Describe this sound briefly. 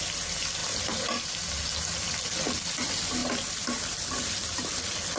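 Vegetables sizzling in hot oil in a hammered aluminium kadai, a steady hiss.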